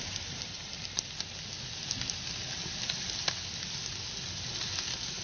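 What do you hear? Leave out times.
Rib-eye steaks sizzling on the hot grates of a gas grill: a steady high hiss with scattered crackles and pops.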